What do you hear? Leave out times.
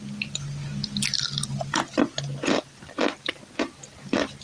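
Close-miked chewing of dessert: a run of wet mouth clicks and smacks.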